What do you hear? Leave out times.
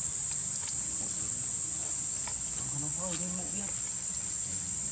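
Steady, high-pitched insect drone.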